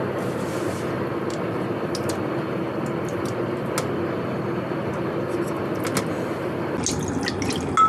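Soft tofu being cut by hand with a kitchen knife and the wet cubes dropping into a ceramic pot: faint soft drips and ticks, with two sharper taps near the end, over a steady low hum.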